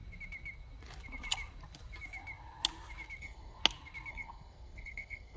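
Crickets chirping in a steady rhythm, a short trill about once a second, over a low steady rumble. Two sharp clicks sound near the middle, a second apart.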